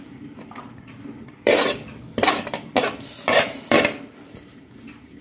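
Steel spoon knocking and scraping against a ceramic plate and a steel bowl while chopped onion is tipped off into the mince: five sharp clinks about half a second apart, starting near one and a half seconds in.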